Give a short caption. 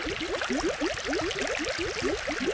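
Aquarium water bubbling and gurgling steadily: a dense, unbroken stream of short rising blips over a soft hiss of water.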